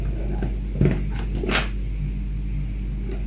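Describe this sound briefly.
LEGO bricks clicking and tapping as they are handled and pressed together: faint, irregular plastic clicks, some in quick pairs, over a steady low hum.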